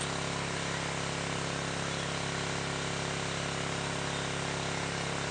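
An engine running steadily nearby, a constant droning hum that holds one pitch without revving.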